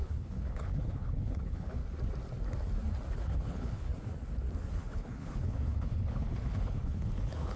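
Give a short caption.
Wind buffeting the microphone during a ski run through fresh powder, with the hiss of skis sliding through the snow coming and going.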